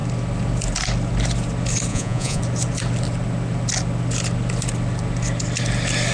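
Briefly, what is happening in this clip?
Small paper slips being folded by hand: scattered soft crinkles and creasing clicks.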